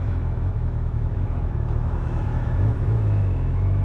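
Motorcycle engine running at low road speed, heard from the rider's seat: a steady low drone as the bike slows to a crawl.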